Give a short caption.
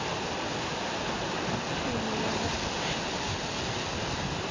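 Heavy sea surf breaking and washing around rocks below a cliff, a steady rushing noise.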